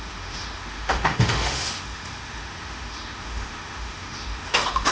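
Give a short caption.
Rear-loading garbage truck idling while wheelie bins are handled at its tail, with several sharp clanks and bangs of the plastic bins against the lifter.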